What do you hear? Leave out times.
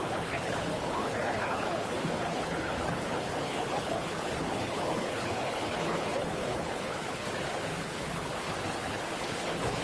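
A steady rushing wash of background noise with faint, indistinct voices murmuring in it.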